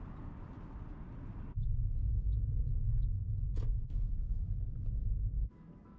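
Car driving, heard from inside the cabin: a steady low road-and-engine rumble that jumps suddenly louder about a second in and cuts off abruptly about five seconds in, with a single sharp click in between.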